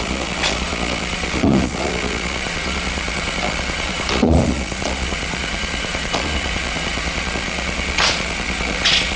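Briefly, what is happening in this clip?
Heavy thuds of a monk's feet stamping and landing on a wooden floor during a Sunmudo martial-arts form: four loud ones spaced irregularly, with a few fainter ones between.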